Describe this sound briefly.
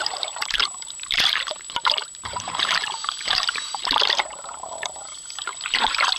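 Sea water splashing and sloshing in irregular bursts, with a thin steady high whine underneath.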